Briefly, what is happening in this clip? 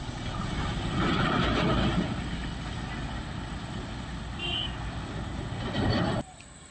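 A truck passes close by.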